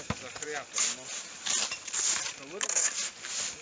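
Footsteps crunching on packed snow, about five steps roughly two-thirds of a second apart, with quiet voices talking underneath.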